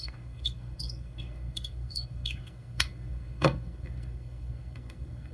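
Hand chamfering tool being twisted inside the mouth of a brass rifle case to cut the burr off the inside of the neck: light, irregular scraping ticks, a few per second, with a couple of louder clicks near the middle.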